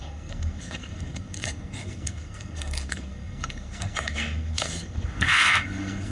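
Paper and cardstock being handled: quiet crinkles and small ticks, with one louder, brief paper rustle about five and a half seconds in.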